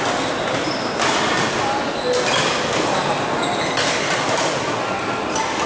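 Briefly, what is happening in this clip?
Busy badminton hall: racquets hitting shuttlecocks on many courts as frequent sharp, irregular clicks, with short high squeaks from shoes on the court floor, over a steady murmur of players' and spectators' voices.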